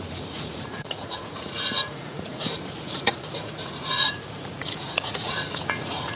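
A spoon scraping and clinking against the inside of a metal cooking pot as leftover rice is dug out: a string of short scrapes, with one sharp clink a little over three seconds in.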